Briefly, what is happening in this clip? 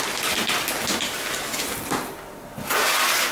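Crinkling plastic wrap and rustling cardboard as a plastic-bagged car head unit is lifted out of its box.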